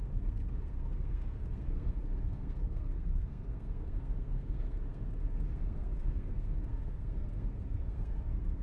Yerevan, Arménie - Cascade complex
Cascade park is an enormous artistic complex, posed on a hill. Inside, there's a huge collection of escalators, going to the top and making drone sounds. Built during the Soviet era, Cascade is big, very big ! That's why there's so much reverb inside the tunnel.